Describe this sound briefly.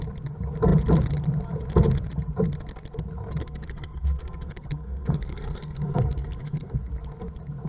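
Water splashing and rushing past a six-man outrigger canoe as the crew paddles hard, with a low rumble throughout and irregular sharp splashes and knocks from the paddle strokes.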